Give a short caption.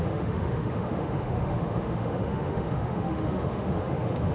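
Steady road and engine noise heard inside a moving car's cabin.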